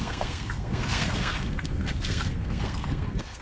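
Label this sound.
wind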